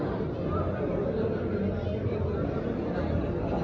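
Crowd chatter: many people talking at once in a large hall, overlapping voices with no single clear speaker.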